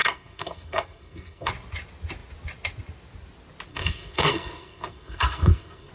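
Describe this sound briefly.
Irregular light clicks and taps of small screws and a screwdriver working on the plastic case of a portable cassette tape recorder as it is screwed back together, with a few louder knocks among them.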